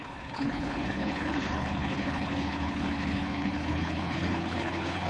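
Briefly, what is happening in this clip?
Caterpillar 3176 inline-six turbo diesel of a 1989 Peterbilt 379 dump truck running, its note shifting several times.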